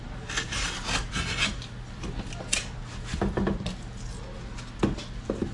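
A utility knife scoring and cutting gypsum drywall: scratchy strokes of the blade across the paper face, then the board snapping along the score and the knife cutting through the paper backing, with several sharp clicks and knocks.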